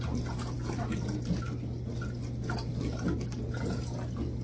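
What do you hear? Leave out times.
A metal spoon scraping and pressing blended carrot and onion purée through a plastic mesh strainer, with many small irregular clicks, while the strained juice drips into a metal pot below.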